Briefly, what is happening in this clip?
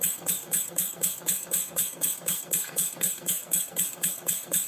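Wig-Wag model steam engine running on compressed air, an even, rapid beat of exhaust puffs and mechanical clicking.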